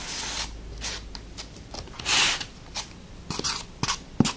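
A flat metal knife spreading and scraping wet, runny grout across a board, in faint soft scraping strokes, the strongest a little after two seconds in. A few light knocks come near the end.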